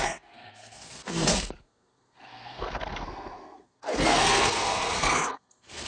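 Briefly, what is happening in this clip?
Horror-film monster roaring.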